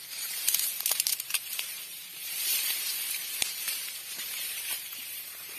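Tall grass and weeds rustling and crackling as someone walks through them, the blades swishing against the legs: a run of crackles about half a second in, then a steadier swishing.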